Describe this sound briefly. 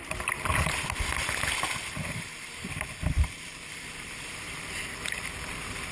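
Water rushing and splashing around a wakeboarder as the tow boat pulls him up out of the water in a deep-water start.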